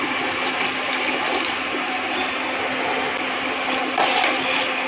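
Milk poured into a steel pot of boiling tea water, the liquid bubbling and splashing steadily. About four seconds in, a stirring spoon clinks twice against the steel pot, and there is a louder metal clank at the very end.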